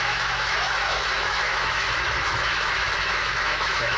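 Audience applauding steadily in a hall, with a steady low hum underneath.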